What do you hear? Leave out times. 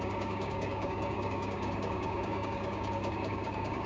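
Metal lathe running steadily with its chuck spinning a pipe: a constant mechanical hum with a few held tones.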